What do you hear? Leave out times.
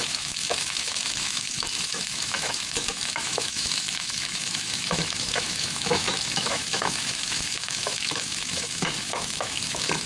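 Sliced onions sizzling in hot oil in a nonstick frying pan, stirred with a metal slotted spatula. Over the steady sizzle.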